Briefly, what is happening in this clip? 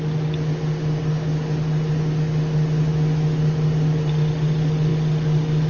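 A steady machine hum.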